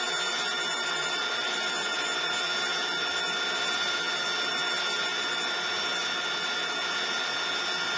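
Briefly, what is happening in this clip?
Plug-flow (dense-phase) pneumatic conveying system running: a steady mechanical hiss with several fixed high whining tones.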